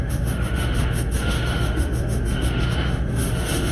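Wooden pencil sketching on paper: a faint run of short scratchy strokes, each about half a second long.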